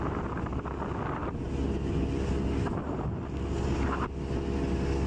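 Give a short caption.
Jet boat running at speed across a lake: a steady engine drone under heavy wind buffeting the microphone and water rushing past the hull.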